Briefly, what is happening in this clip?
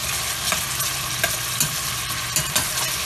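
Chopped onions sizzling in oil in a stainless steel pot while a metal spoon stirs them, scraping and clicking against the pot's bottom and sides many times at an uneven pace. The onions are being fried to a light brown.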